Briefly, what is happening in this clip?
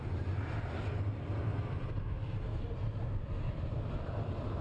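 Twin Garrett TFE731 turbofan engines of a Bombardier Learjet 31A running at taxi power as the jet rolls past: a steady, deep engine noise.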